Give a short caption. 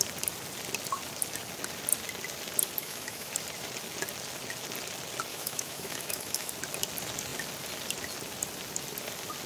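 Steady rain falling into a garden pond: an even hiss with many sharp, scattered drop ticks.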